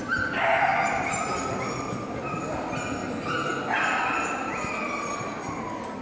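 Dachshunds yelping and whining: high, drawn-out cries in two main bouts, about half a second in and about three and a half seconds in, with a last cry sliding down in pitch near the end.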